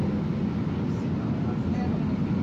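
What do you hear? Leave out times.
MBTA Green Line light-rail car running through a subway tunnel, heard from inside the car: a loud, steady low rumble of wheels on rail and traction motors.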